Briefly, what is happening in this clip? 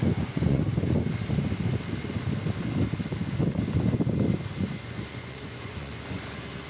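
Vehicle engine running while riding along, with wind rumbling on the microphone.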